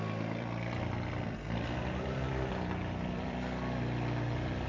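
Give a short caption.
Engine of a wrapped BMW coupe drift car running steadily through its exhaust.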